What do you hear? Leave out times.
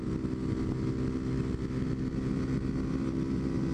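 Kawasaki KLX250SF's single-cylinder engine through a Muzzy aftermarket exhaust, running steadily at highway cruising speed.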